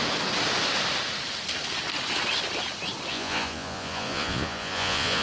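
Surf on a rough sea breaking and washing up a sandy beach. The wash is loudest at the start, eases off, then builds again near the end as the next wave comes in.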